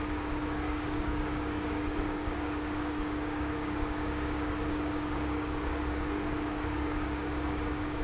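Steady background hum and hiss with no speech: one constant droning tone over a low rumble, unchanging throughout.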